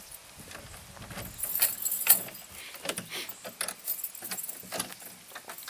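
Footsteps on the ground, then a bunch of keys jangling and clicking against a door lock in a run of sharp clicks and knocks as a wooden shed door is unlocked; the door is pulled open near the end.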